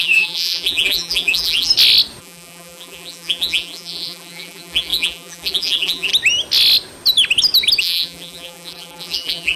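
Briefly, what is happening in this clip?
European goldfinch × canary mule nestlings begging while being hand-fed from a syringe.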